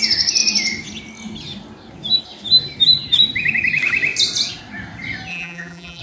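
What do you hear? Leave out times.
Songbirds chirping and singing.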